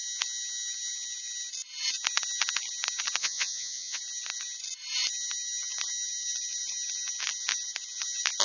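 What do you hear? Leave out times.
TIG welding arc from a water-cooled WP-20F torch.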